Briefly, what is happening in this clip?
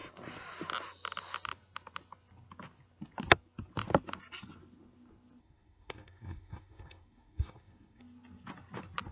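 Phone handling noise close to the microphone.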